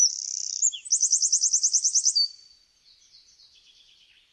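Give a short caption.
Eurasian wren singing.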